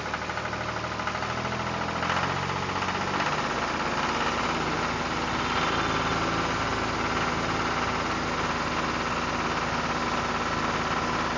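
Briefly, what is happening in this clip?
Battery-powered ride-on toy tractor's drive motor and gearbox running under load with its rear wheel spinning in wet mud: a steady whirring rattle that slowly grows louder.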